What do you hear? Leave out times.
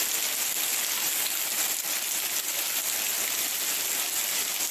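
Steady rain shower falling on the leaves of a mango tree, an even, unbroken hiss.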